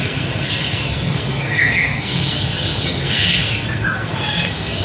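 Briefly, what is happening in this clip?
Birds chirping: scattered short calls.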